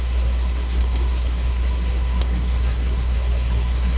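About four faint, sharp computer mouse clicks spread across a few seconds, over a steady low hum.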